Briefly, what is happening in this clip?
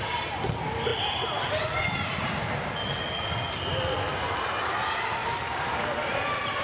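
Volleyball rally in a gymnasium: the ball is struck sharply a few times amid players and spectators calling and shouting.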